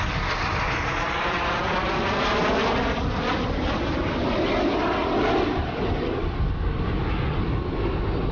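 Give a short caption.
Canadair CT-114 Tutor jets flying past, their single turbojets making a loud, steady rushing roar.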